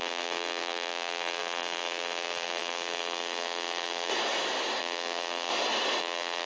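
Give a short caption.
Container freight train's loaded flat wagons rolling past.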